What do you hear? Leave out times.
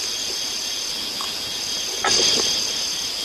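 Steady high-pitched insect chorus from the surrounding grass.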